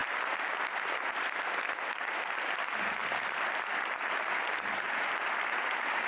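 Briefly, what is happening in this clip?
Audience applauding steadily and at length, the dense clapping of a full hall.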